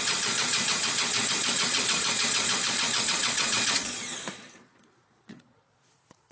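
Engine cranking over on its electric starter in a fast, even chugging without catching. The cranking stops about four seconds in and spins down, followed by a few faint clicks.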